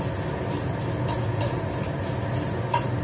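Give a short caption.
Kitchen utensil clatter: a metal spatula and pans or dishes giving scattered clinks and knocks.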